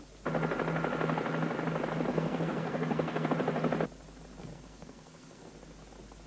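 Helicopter rotor beating at about four to five beats a second under a steady turbine whine. It cuts in about half a second in and stops abruptly about three and a half seconds later.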